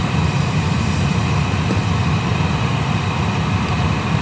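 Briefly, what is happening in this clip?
Steady low rumble of an Airbus A320 at idle, heard from inside its cabin, with a few brief clicks.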